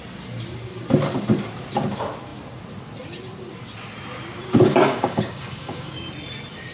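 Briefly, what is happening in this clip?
A few brief rustles and knocks from handling a baby monkey in cloth clothes.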